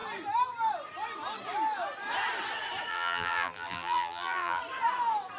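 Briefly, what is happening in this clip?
Several men's voices shouting and calling out across a football pitch, overlapping, with a few louder shouts; no words are clear.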